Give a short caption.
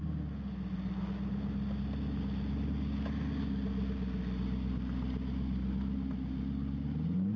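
Jeep Grand Cherokee's engine running steadily as it drives past.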